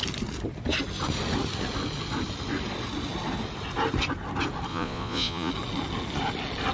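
A German Shepherd panting as it chases and lunges at a garden hose's water jet, over the steady hiss of the spray, with a few short sharp sounds here and there.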